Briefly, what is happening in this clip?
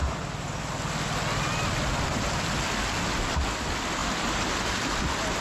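Floodwater rushing across a road as a steady, even noise.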